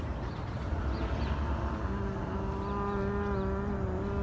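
Low, steady outdoor background rumble. About halfway in, a young man starts a long drawn-out vocal sound held on one low pitch, like a hum or drone.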